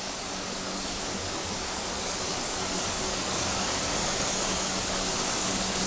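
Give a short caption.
Parcel conveyor belts in a package sorting warehouse running: a steady mechanical rush with a low, even hum, growing slightly louder.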